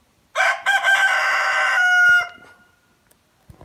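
A rooster crowing once, loud and close: a single call of about two seconds starting about half a second in, trailing off at the end.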